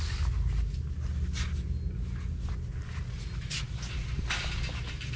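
Footsteps on a hard shop floor, short scuffs about once a second, the loudest two near the end, over a steady low rumble.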